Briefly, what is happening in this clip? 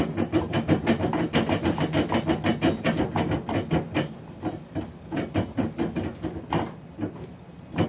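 Rapid, repeated rattling and clicking of a stuck stator cover on an LG washing machine's drive motor as it is wiggled back and forth by hand to work it off.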